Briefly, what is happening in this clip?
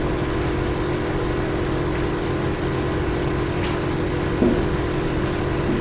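Steady low background hum made of several unchanging tones.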